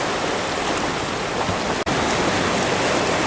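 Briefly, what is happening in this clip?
Sea waves washing against shore rocks, with wind.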